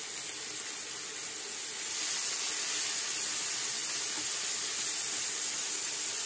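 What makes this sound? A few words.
sizzling food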